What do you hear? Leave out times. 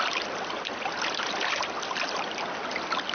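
Mountain river running over rocks: a steady rushing of water.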